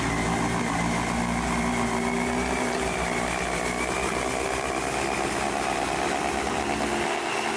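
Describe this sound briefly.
Engines of heavy construction machines running steadily, a skid-steer loader's among them, with abrupt changes as one machine gives way to the next.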